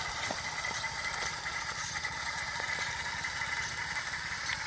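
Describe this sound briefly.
Scale RC FJ40 crawler running, a steady mechanical hum and whine with scattered small clicks and knocks.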